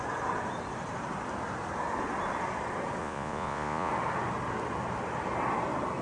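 Steady outdoor ambience: an even rushing background noise with no distinct events.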